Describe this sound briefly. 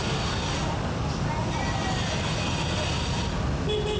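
Busy street traffic with motorbikes running and passing steadily.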